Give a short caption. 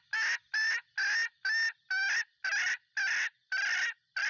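Female junglefowl cackling, the call used as a lure to bring in males: each bout opens with a longer note.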